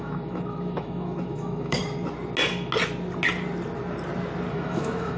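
Spoon clinking against a ceramic bowl while eating: a few sharp clinks about one and a half seconds in and another near the end.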